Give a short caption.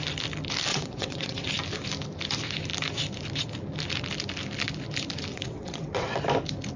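A thin clear plastic packaging bag crinkling and crackling as it is handled and cut open with scissors.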